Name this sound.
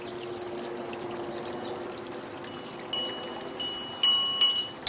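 chimes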